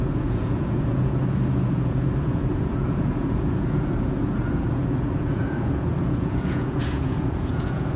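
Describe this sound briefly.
Steady low background rumble.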